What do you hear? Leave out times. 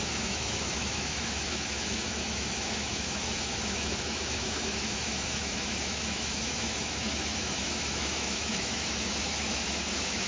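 Christ Genius Vitesse automatic car wash running: water spray hissing.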